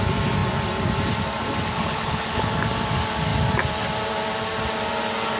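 Quadcopter drone hovering overhead, its four propellers and motors buzzing as several steady whining tones with slight shifts in pitch, over an uneven low rumble.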